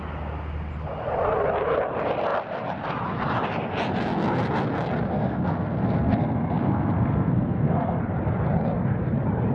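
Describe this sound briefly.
F-16 Fighting Falcon's Pratt & Whitney F100 turbofan passing overhead in a display, a continuous rushing jet noise.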